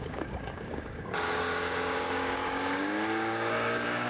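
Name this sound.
outboard motor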